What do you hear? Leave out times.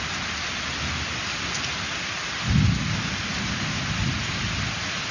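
Steady rain falling on trees and a patio.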